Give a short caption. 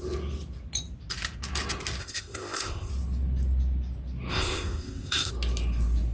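Diagonal side cutters snipping the heads off wooden matchsticks: a run of crisp clicks.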